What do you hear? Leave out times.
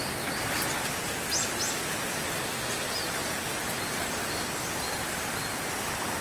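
Outdoor ambience.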